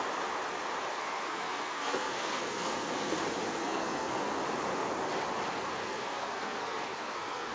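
Steady rushing noise of waves and wind, with no distinct events.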